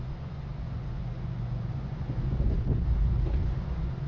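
Steady low rumble with a faint hiss, background noise picked up through a video call's microphone.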